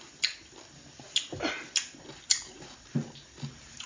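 Mouth sounds of a man eating sour lime: a string of sharp wet lip smacks and sucking clicks, about one or two a second.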